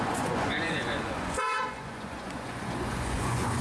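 A car horn gives one short toot about one and a half seconds in, over street noise and voices. Near the end a low engine rumble swells as the Porsche 911 GT3's flat-six comes up close.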